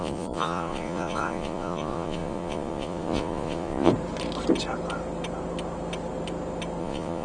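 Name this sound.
car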